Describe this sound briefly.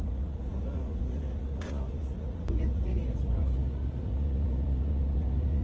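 Cabin sound of a 2013 New Flyer XDE40 hybrid bus under way.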